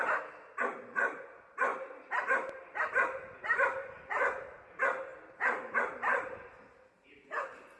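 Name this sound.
dog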